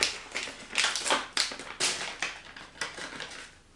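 A small snack pouch being torn open and crinkled in the hands, a rapid run of crackling rustles that thins out near the end.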